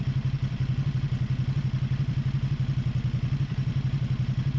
Sound effects > Other mechanisms, engines, machines
puhelin clip prätkä (17)
Supersport, Motorcycle, Ducati